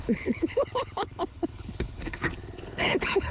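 A motorcycle engine running low, with several people calling out over it, loudest near the end.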